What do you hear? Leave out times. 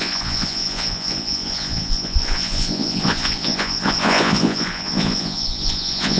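Steady high-pitched insect trill.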